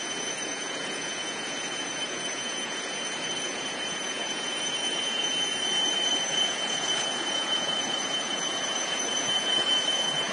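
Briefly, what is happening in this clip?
Steady rushing and gurgling of a shallow stream flowing over rocks, with a thin steady high-pitched tone above it.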